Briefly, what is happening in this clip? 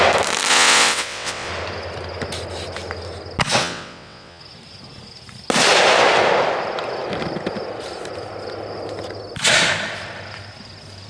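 Aerial fireworks bursting overhead.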